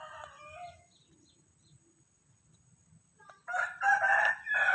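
A rooster crowing: one loud crow in three parts, a short note, a long one and a final one, starting near the end. A fainter call is heard in the first second.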